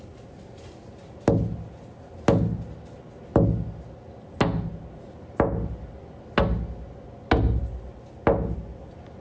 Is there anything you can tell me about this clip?
Finger tapping on a double pane window